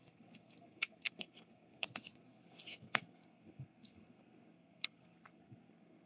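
A stack of football trading cards being handled, squared and set down on a table: a scatter of light clicks and taps, loudest about three seconds in.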